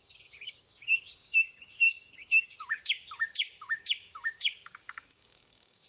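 Birds chirping: a run of quick high chirps, then several swooping whistled calls, and near the end a short harsh buzzy call.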